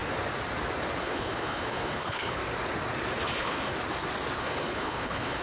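Steady wind noise on the microphone, with a quick cluster of three sharp clicks about two seconds in and a short high hiss about a second later.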